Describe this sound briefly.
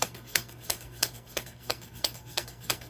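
A tarot deck being shuffled by hand.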